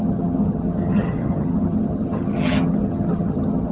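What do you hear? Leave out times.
A steady low mechanical hum with a rumble beneath it, with a few faint short soft sounds over it.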